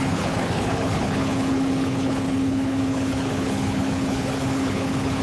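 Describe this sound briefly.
Steady drone of running machinery: a low hum with two held tones over a broad rush of noise, unchanging in loudness.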